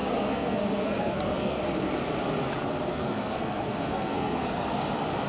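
Aircraft turbine engines running steadily at taxi power: an even rush of noise with a faint high whine over it.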